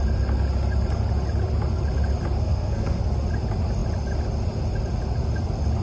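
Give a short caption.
Bus engine running with road noise inside the bus cabin as it drives: a steady low drone under a constant rumble, with light rattles now and then.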